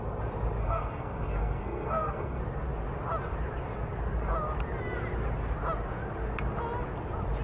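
Geese honking, a short call about once a second, five or six in all, over a steady background hum. A single sharp click sounds near the end.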